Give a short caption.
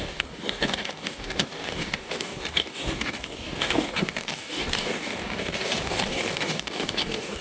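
Footsteps and rustling as a person walks quickly through dry tall grass and brush, stalks and twigs crackling against legs and clothing, steady throughout.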